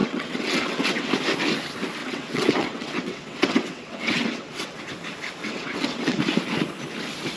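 Irregular knocks, clanks and rubbing as a small tubed bush hog tire is worked by hand on its steel wheel rim.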